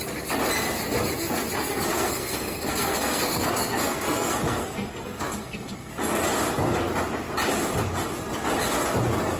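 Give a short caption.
Rotary bored-piling rig at work: its diesel engine running with repeated metal clanks and rattles from the drilling gear.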